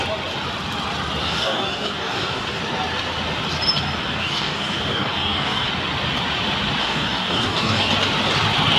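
Steady road traffic: vehicle engines running with a low hum under a wash of road noise, growing a little louder near the end.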